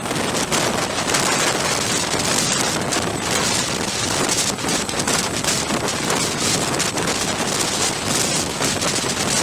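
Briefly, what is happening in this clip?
Sikorsky CH-53E Super Stallion heavy-lift helicopter hovering low with a sling load, its rotor downwash buffeting the microphone: a loud, steady rush of rotor noise and wind.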